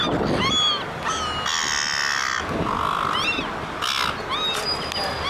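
A flock of silver gulls calling over one another: many short, harsh squawks in quick succession, with a longer, raspier call about two seconds in.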